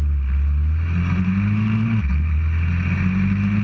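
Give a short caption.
190cc pit bike's single-cylinder four-stroke engine idling with a steady low note.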